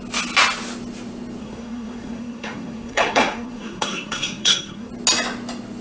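Metal spoon scraping and tapping against a small glass bowl, knocking chopped green onions out into a larger glass bowl. It makes sharp clinks, a couple near the start and then a quicker run of them from about two and a half seconds in, over a faint steady hum.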